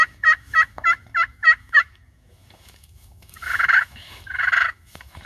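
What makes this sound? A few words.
turkey call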